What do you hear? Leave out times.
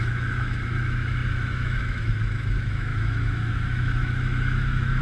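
An engine running steadily: a constant low drone with a steady higher whine above it.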